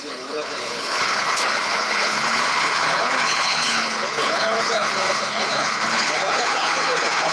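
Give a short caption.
Boat engine running under people talking.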